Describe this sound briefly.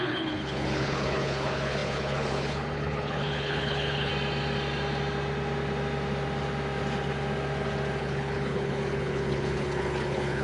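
Excavator's diesel engine running steadily with a hydraulic whine as the bucket digs out the mud.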